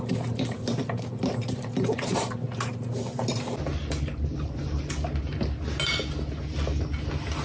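Metal forks clinking and scraping on ceramic plates of fries, cheese curds and gravy: light, irregular clicks, busiest in the first half. A low steady hum comes in about three and a half seconds in.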